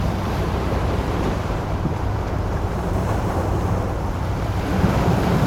南灣頭, Bali Dist., New Taipei Cit - the waves
the waves, traffic sound
Sony PCM D50
New Taipei City, Taiwan